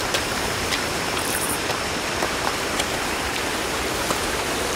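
Footsteps on a dirt and gravel path: short sharp steps about every half second to a second over a steady background hiss.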